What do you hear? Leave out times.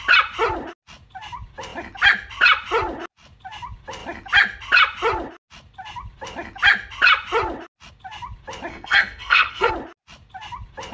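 Small dog, a white Pomeranian, yapping in bursts of three or four quick barks.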